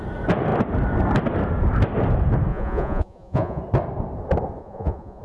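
A-10 Thunderbolt II attack jet's turbofan engines rumbling overhead with a steady whine, broken by a string of sharp cracks and booms. The sound drops away briefly a little past three seconds in, then the rumble and cracks return.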